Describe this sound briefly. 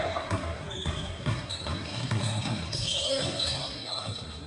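Basketball game sounds echoing in a large gymnasium: a ball bouncing on the hardwood court and players and coaches calling out in indistinct shouts.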